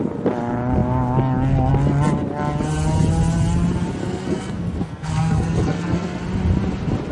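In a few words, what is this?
rally car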